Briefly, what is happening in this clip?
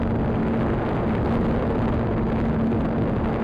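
RC airplane's motor and propeller heard from a camera on board in flight: a loud, steady propeller drone under heavy rushing noise, the hum wavering briefly a few times.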